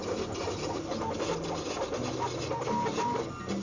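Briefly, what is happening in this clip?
Laser engraver's gantry stepper motors whirring in quick, shifting tones as the head rasters back and forth, engraving a logo into a wooden axe handle.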